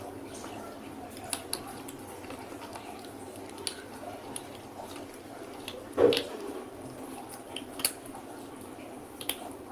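Cats eating dry kibble from a plastic bowl: faint, irregular crunches and clicks of pellets being chewed and knocked about, the loudest about six seconds in.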